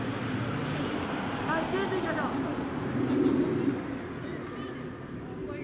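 Indistinct voices calling across an outdoor ballfield, loudest about one and a half and three and a half seconds in, over steady low background noise.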